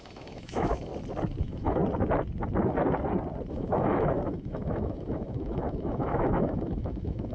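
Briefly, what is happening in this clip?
Netafim MegaNet impact sprinkler spraying water: a steady hiss of spray.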